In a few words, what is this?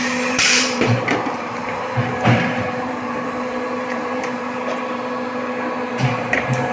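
blow moulding machine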